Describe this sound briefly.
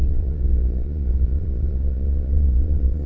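Steady low rumble of car engine and road noise heard from inside a moving car.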